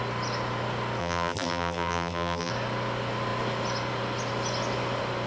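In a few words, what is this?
machinery hum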